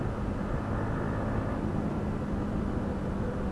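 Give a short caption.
Yamaha MT-15's 155 cc single-cylinder engine running steadily at cruising speed in fifth gear, heard from the handlebars with wind rushing over the microphone.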